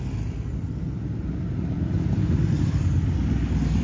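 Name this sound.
motorcycle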